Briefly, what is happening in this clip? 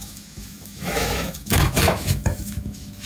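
A large kitchen knife slicing through raw carp fillet on a plastic cutting board.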